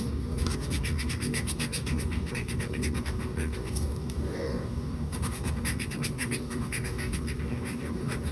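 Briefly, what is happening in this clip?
Pen scratching faintly on a paper card in quick, short strokes as small hexagons are coloured in.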